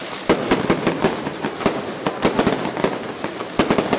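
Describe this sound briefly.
Aerial fireworks going off in rapid, continuous succession: a dense run of sharp bangs with crackling between them, without a pause.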